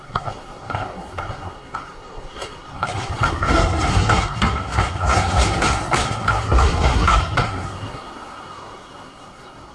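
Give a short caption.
Melbourne electric trams passing on street track.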